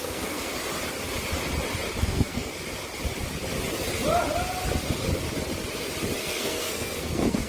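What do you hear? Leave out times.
High-pressure wash wand spraying water that hisses and splashes against a car and the concrete floor of a car wash bay.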